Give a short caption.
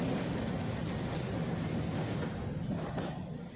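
Running noise of a KTM-5M3 tram heard from inside the car as it travels: wheels on the rails and the traction motors.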